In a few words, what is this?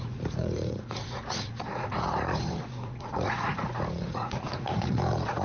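dog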